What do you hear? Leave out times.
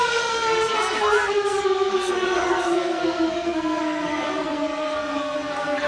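Fire truck's mechanical siren winding down, its pitch falling slowly and steadily throughout, with brief voices over it.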